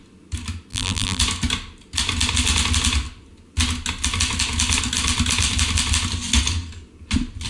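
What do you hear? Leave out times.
Groma Kolibri manual portable typewriter being typed on.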